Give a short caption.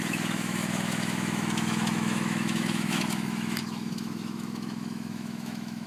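Riding lawn mower's small engine running steadily as it drives across the yard.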